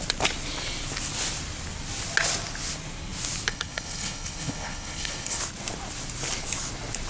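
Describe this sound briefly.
Footsteps walking over wet grass and paving, irregular and unhurried.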